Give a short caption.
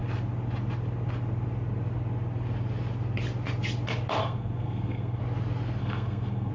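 A hand brushing and pressing a pile of dirt on a paper sheet: soft rustles and scrapes.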